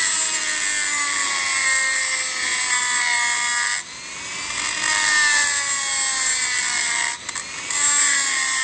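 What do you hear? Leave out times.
Handheld rotary tool with a small cutting disc grinding the steel pulser trigger lug on a motorcycle magneto flywheel. The motor whines steadily, and its pitch dips each time the disc bites.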